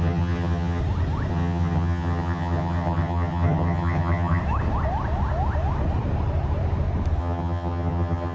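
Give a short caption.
Wind buffeting a moving camera's microphone as a steady low rumble, over passing car traffic on a city road.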